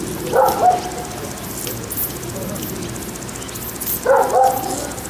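A dog barking: two quick barks a little under half a second in, and two more about four seconds in.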